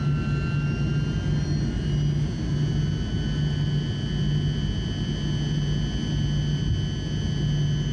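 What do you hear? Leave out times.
Cabin noise of a Tupolev Tu-154M in flight: its rear-mounted Soloviev D-30KU-154 turbofans running steadily, heard from inside the cabin.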